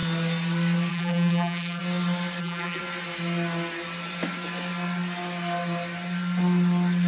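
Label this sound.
palm sander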